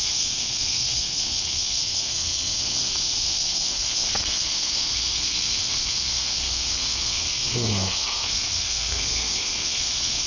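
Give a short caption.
Steady, high-pitched drone of an insect chorus from the riverside trees, with a few faint ticks and one short rising squeal late on.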